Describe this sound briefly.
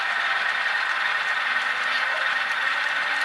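Model-railroad stock cars rolling past on track: a steady rolling hum of small metal wheels on the rails, with faint scattered ticks.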